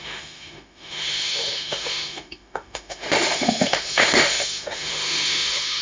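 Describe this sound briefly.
A Pringles can being handled and its plastic lid pressed back on.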